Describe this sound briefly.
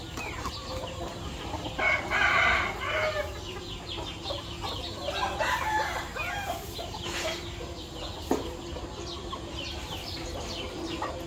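A flock of chickens clucking while they feed, with roosters crowing several times.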